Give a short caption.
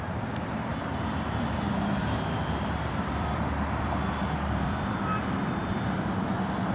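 Electric motor and propeller of a 3DEPP Yak RC aerobatic plane running, a steady high whine that wavers slightly in pitch with throttle, over a constant rushing noise.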